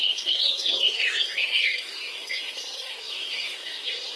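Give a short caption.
Many birds chirping and twittering in quick short calls, over a steady high insect trill.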